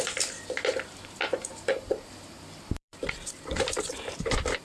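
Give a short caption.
Sliced onion strips being laid by hand into a plastic container: scattered soft rustles and light taps of onion and fingers against the plastic.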